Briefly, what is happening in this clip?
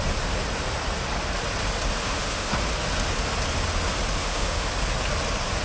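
Automatic rollover car wash gantry running over a car: a steady mechanical drone of motors and spinning brushes with water spraying.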